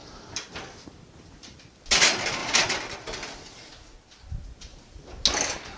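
Rustling and clattering handling noises in a small room, loudest for about a second from two seconds in and again briefly near the end.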